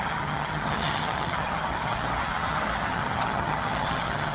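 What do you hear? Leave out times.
Steady outdoor background hiss with faint insects chirring continuously in the grass.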